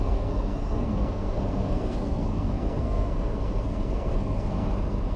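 Truck running along the road: a steady low rumble of engine and road noise.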